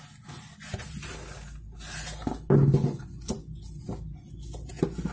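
Hands handling and turning a fabric baseball cap: soft rustling and rubbing of the cloth, with one sharp knock a little under two and a half seconds in and a few lighter taps after it.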